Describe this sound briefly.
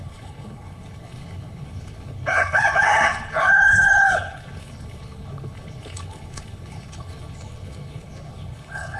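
Roosters crowing several times.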